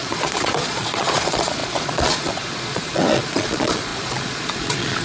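Small objects being handled and unpacked: scattered light clicks and rustles, with one sharp knock a little over one and a half seconds in. A faint steady hum from a running electric fan lies underneath.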